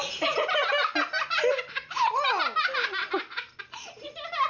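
A child laughing hard: a quick, unbroken run of high giggles that rise and fall in pitch.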